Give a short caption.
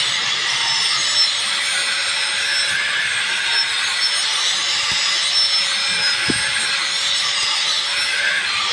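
Handheld angle grinder with an abrasive disc grinding a steel dagger blade: a steady motor whine under a harsh grinding hiss that wavers as the disc is worked along the blade.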